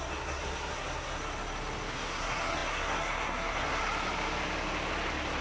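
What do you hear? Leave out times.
Heavy diesel truck engine idling steadily with a deep, even rumble.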